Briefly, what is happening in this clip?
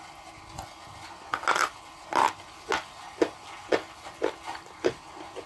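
A piece of hard blue Uzbek edible clay bitten off and chewed close to the microphone.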